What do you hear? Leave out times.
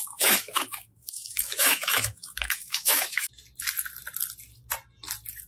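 Hands squeezing, pulling and pressing slime, giving irregular crackling clicks in uneven clusters with short pauses.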